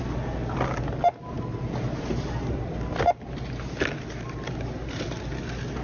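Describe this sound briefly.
Groceries being unloaded onto a store checkout counter.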